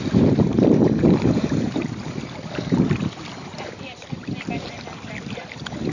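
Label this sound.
water splashing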